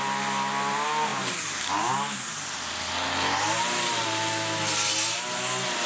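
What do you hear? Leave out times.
Small petrol engine running.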